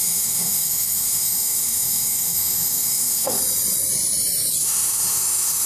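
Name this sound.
gas torch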